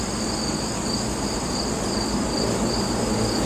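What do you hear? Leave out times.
Chorus of crickets or similar insects.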